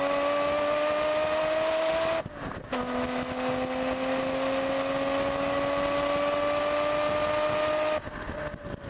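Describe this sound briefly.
Nissan Skyline GT-R R33's RB26DETT twin-turbo straight-six, fitted with N1 turbos, pulling hard on track.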